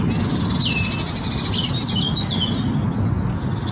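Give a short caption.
Wild birds calling and singing, in short repeated phrases, over a steady low rumble.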